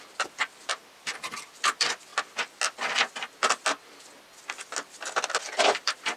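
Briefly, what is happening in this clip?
Small diecast model-car parts clicking and clattering in a plastic tub, a quick run of sharp clicks.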